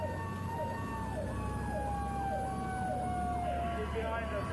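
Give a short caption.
Federal Q mechanical siren of a fire rescue truck, heard from inside the cab.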